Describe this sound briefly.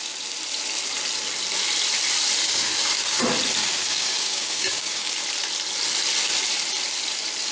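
Marinated chicken pieces frying in hot mustard oil in a nonstick pan: a steady sizzle as more pieces are laid in.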